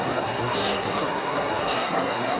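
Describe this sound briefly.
Several small birds chirping and whistling in short calls over a steady, even outdoor rush of background noise.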